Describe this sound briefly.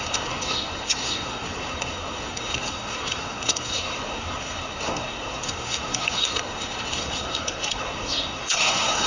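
Scattered small clicks, taps and rustles of hands working at the open firebox of a small steel tent wood stove while the kindling is lit.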